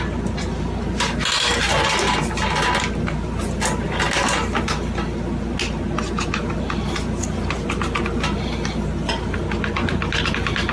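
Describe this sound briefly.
One-handed bar clamps being squeezed shut on a wooden press mold: several bursts of rapid ratcheting clicks from the clamp triggers, with a few single sharp knocks between them.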